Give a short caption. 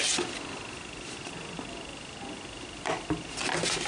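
Hands handling a plastic toy jar and cardboard packaging.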